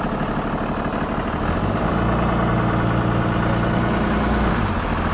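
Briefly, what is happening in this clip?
2012 Freightliner M2 chip truck's diesel engine running and pulling at low speed, its note shifting up and down a few times. Several short, sharp hisses of air cut in over it during the first two-thirds.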